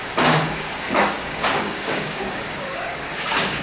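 A few short knocks and thumps on a stainless steel worktable as a lump of fondant is kneaded on it, the two loudest about half a second and a second in.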